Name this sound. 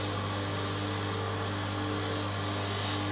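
polishing machine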